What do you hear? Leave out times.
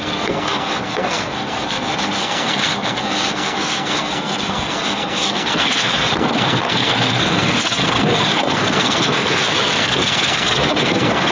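Hand-held detailing brush scrubbing wet, cleaner-covered plastic and metal engine-bay parts: a steady scratchy rubbing.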